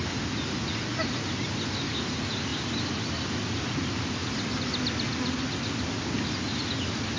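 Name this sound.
eaglet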